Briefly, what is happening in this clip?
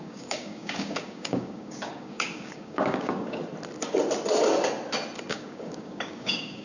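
Sticky tape being pulled off the roll, torn and pressed around a folded paper wallet: an irregular run of sharp clicks and crinkles.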